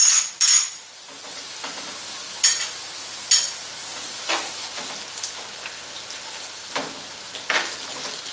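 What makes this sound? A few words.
spoon and pan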